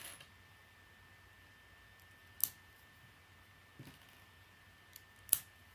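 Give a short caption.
Small plastic Lego bricks being handled and pressed together: mostly very quiet.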